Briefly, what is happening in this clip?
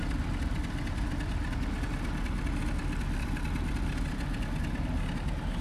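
1980 VAZ 2101's inline-four petrol engine idling steadily, heard from the rear of the car by its single exhaust pipe.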